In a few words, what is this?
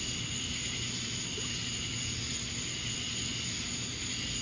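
insects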